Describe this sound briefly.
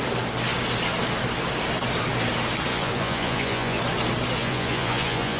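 Steady rushing, trickling water of an indoor diving pool, from the sprays that ruffle the pool surface so divers can see it.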